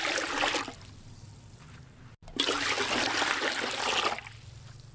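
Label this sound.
water pouring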